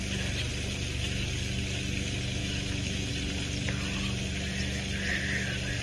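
A steady low engine-like hum runs throughout, with a few brief higher chirps near the end.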